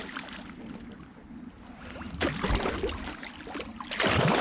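A hooked salmon thrashing at the water's surface on a fly line, splashing three times: briefly near the start, again about two and a half seconds in, and loudest near the end.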